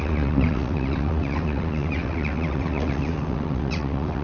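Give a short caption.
A flock of birds calling, many short calls in quick succession.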